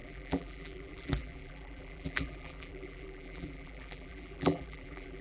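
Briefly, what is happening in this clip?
Raw chicken drumsticks being put one by one into a glass mixing bowl: about six soft thuds and light knocks against the glass, irregularly spaced.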